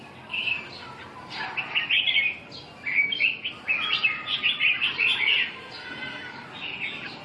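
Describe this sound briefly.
Several caged red-whiskered bulbuls singing and calling, short chirpy phrases following one another without a break.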